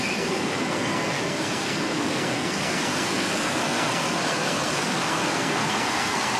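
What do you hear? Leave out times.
AV-8B Harrier II jump jet's Pegasus turbofan.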